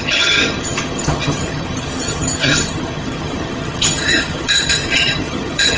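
Metal fork clinking and scraping on a plate in a string of short bursts as food is picked up, with eating sounds mixed in.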